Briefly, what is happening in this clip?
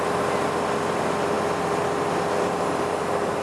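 River cruise boat's engine running steadily, a constant hum with a steady tone over a wash of water and wind noise.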